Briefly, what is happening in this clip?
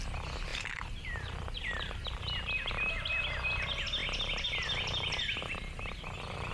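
A chorus of many small wild animal calls.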